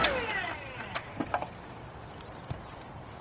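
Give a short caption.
Small 5-ton electric hydraulic log splitter.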